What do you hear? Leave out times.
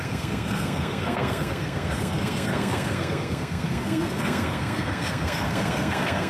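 A long train of alumina hopper wagons rolling past: a steady rumble of steel wheels on rail, with irregular sharp clicks as wheels cross rail joints.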